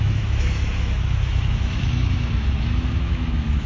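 Wind buffeting the microphone: a steady low rumble with noise on top. About halfway through, a faint wavering tone comes in under it.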